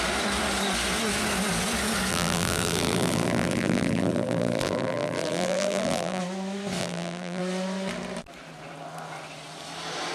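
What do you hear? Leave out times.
Rally car engines revving hard, the pitch climbing and dropping with each gear change, as cars come past one after another on a wet tarmac stage. One of them is a Ford Fiesta rally car. There are about three loud passes, with short lulls between them.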